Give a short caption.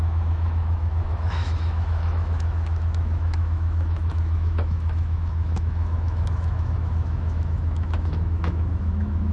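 Tow truck's engine idling with a steady low drone, with a few light clicks and knocks over it.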